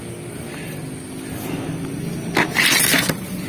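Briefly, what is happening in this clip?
Hands picking chili peppers off a potted chili plant.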